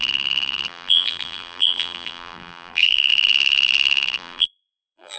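Eurasian red squirrel chattering: a high, rapid rattling trill that stops about a second in, two short chirps, then a second trill of about a second and a half ending in a short squeak.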